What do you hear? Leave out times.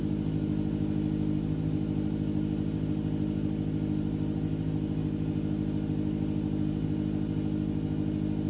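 2006 Caterham Super Seven SV's four-cylinder engine idling steadily just after a cold start.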